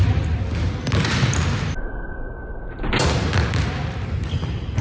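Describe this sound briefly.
A basketball bouncing on a hardwood gym floor.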